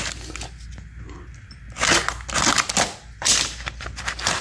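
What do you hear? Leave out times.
Water-soaked corrugated cardboard box flaps being pulled open and handled: irregular bursts of crinkling and rustling.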